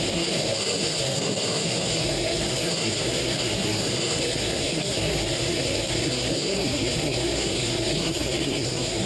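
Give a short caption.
Aero L-29 Delfín's Motorlet M-701 turbojet and rushing airflow heard from inside the cockpit.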